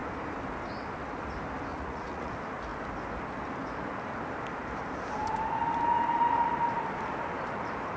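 Distant steam locomotive whistle from the approaching GWR Castle-class engine: one steady high note lasting nearly two seconds, about five seconds in. It sounds over a steady rush of gale-force wind and rain on the microphone.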